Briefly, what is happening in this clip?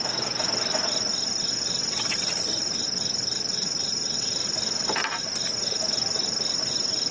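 Steady high-pitched insect chorus of crickets or similar insects.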